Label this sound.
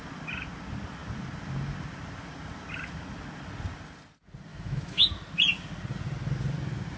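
bird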